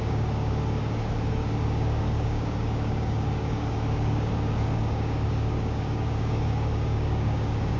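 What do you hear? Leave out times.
Cessna 172's single piston engine and propeller running steadily in flight, heard inside the cockpit as a loud, constant low drone over rushing air noise.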